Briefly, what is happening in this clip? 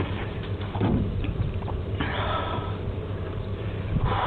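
An angler breathing hard close to the microphone while fighting a hooked salmon.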